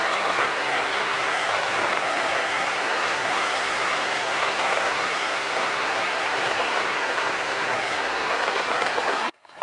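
A small mountain creek running over rocks: a steady rushing hiss that cuts off abruptly near the end.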